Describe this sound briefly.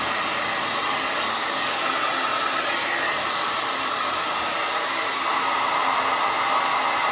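Handheld hot-air blower switching on and running steadily, drying wet paint on a wooden cutout; its sound swells and dips a little as it is moved about.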